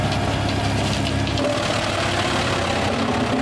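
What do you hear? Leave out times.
Fendt 939 tractor running a tractor-mounted wood chipper.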